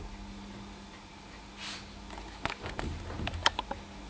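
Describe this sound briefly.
Havanese dog moving about under a fleece blanket on a sofa.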